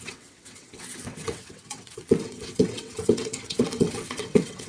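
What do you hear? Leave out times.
Screwdriver scraping and clicking against metal inside an opened refrigerator compressor while its internal coil springs are worked loose.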